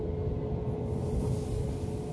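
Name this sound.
sizzling fish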